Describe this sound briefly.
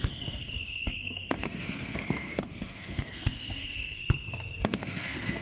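Fireworks display.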